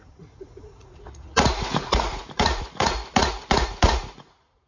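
Handgun fired seven times in quick succession, about two shots a second, each crack trailing a short echo.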